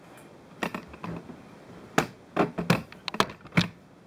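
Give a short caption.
Irregular light clicks and knocks of handling, as the RC car and the camera are moved about on a wooden desk.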